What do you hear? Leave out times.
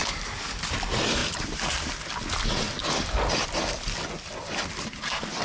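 Pigs eating cabbage, apples and other produce on straw bedding: irregular crunching and chewing sounds.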